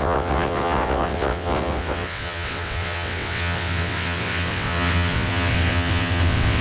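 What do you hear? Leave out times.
Wind buffeting the microphone over a cruising motor yacht, gusty and loud.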